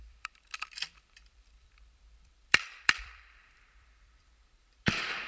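Sharp gunshot reports on a firing range: two cracks close together, then about two seconds later a louder report that trails off in a long echo, followed by one more crack. A few light clicks come before them.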